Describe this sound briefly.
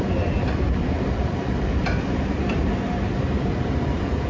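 Steady hum of garage background noise, with four short sharp clicks spread through it as hands work the hub and steering knuckle of a car's front suspension.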